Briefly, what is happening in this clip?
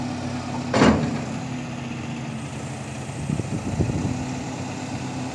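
Mobile crane's diesel engine running steadily.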